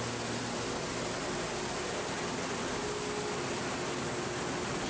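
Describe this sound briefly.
Special-purpose soft-milling machine finish-cutting a CV-joint outer race: steady machining noise.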